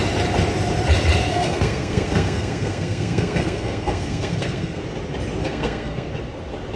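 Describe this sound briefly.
An electric commuter train passes over a level crossing, its wheels clacking over rail joints.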